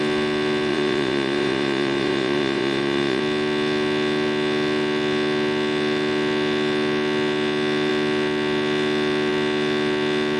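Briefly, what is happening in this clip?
Stationary electric wood crusher (11 kW, 400 V motor) running empty with nothing fed in.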